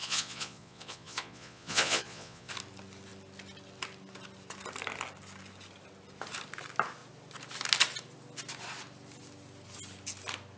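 Paper and cardboard crinkling and scuffing under sandalled feet as a person steps on the corners of a wooden frame laid on cardboard, in a string of irregular rustles. A faint steady hum runs underneath.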